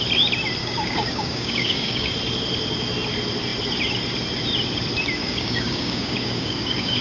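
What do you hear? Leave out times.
Outdoor soundscape of a steady high insect drone with scattered short bird calls and chirps over it.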